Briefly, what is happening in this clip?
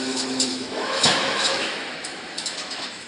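Double-wire automatic chain link fence machine running: a steady motor hum with quick, regular clicks of the mechanism.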